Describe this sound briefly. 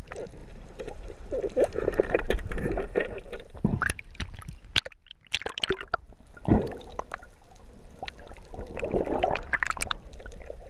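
Water gurgling and sloshing in uneven surges, heard from underwater, with bubbles rushing past as a spearfisher swims with a speargun.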